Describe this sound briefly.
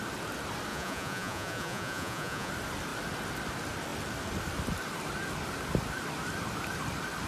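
An emergency vehicle siren sounds in a rapid up-and-down yelp, over the steady hiss of heavy rain on the street.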